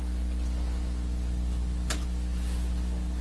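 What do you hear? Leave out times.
Steady electrical mains hum.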